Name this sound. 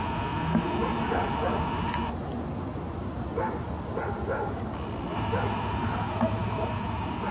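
camera motor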